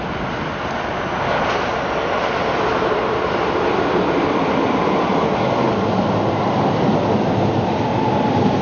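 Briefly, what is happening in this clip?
Keisei 3000-series electric commuter train pulling into the platform and slowing to a stop.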